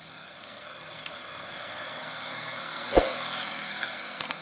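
Light metallic clicks of pliers working on a Honda Civic clutch master cylinder's pushrod and retaining lock, with a low thump about three seconds in, over a steady vehicle-like rumble that slowly swells.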